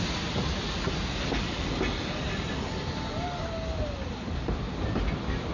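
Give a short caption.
Narrow-gauge passenger coaches rolling past close by, with a steady rumble and frequent sharp clicks from the wheels over the rail joints.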